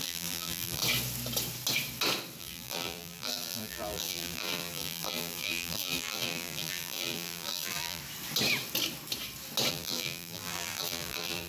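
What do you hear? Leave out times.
Metal wok spatula stirring and scraping a dry mix around a black iron wok.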